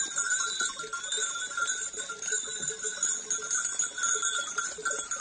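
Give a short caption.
Many sheep bells jingling and clanking together, on and on, as a flock of sheep moves about.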